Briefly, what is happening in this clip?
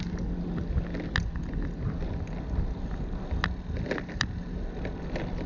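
Bicycle riding along a paved road, picked up by a GoPro on the ride: low road and wind rumble with a steady low hum, broken by frequent irregular clicks and rattles as the bike goes over bumps.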